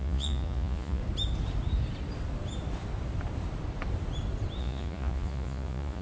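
Birds chirping in short, high calls, several in the first half and a few more near the end, over a steady low background rumble.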